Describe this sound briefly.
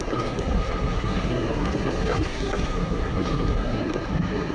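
Wind buffeting the microphone: a steady, uneven low noise with a few faint clicks.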